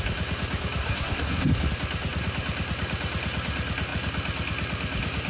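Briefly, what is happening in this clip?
Tomo Vinković 821 compact tractor's diesel engine running at a steady speed with an even pulsing beat, driving the mounted orchard sprayer. A few short low rumbles rise over it.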